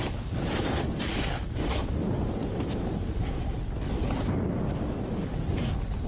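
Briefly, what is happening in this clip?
Wind rushing over a GoPro's microphone while riding a snowboard down a groomed piste, with the board's edges scraping over the packed snow in repeated surges.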